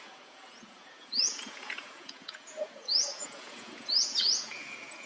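Bird chirping: four short, quick upward-sweeping chirps over a faint outdoor background, followed by a brief steady high note near the end.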